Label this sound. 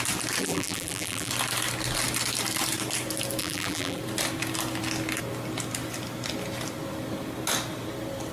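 plastic bag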